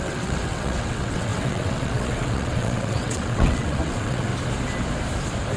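Steady rumble of a motor vehicle running close by, with one sharp thump a little past the middle.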